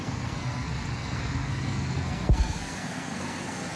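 Road traffic: a car engine's low hum with tyre noise as vehicles go by on a wet road, easing off about halfway through. A single sharp thump about two and a half seconds in.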